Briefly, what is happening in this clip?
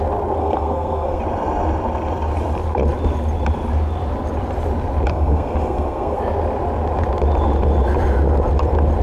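Wind buffeting the microphone of a bicycle-mounted action camera, with steady tyre and road noise as the bike rolls on asphalt.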